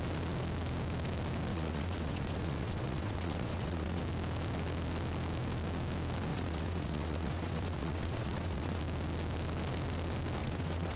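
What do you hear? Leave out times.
Great Lakes biplane's piston engine and propeller running steadily in cruise flight, a loud unchanging low drone with wind rushing over the exposed microphone.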